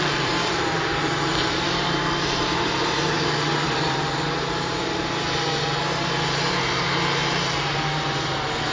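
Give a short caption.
Airbus A380 jet engines running at low power.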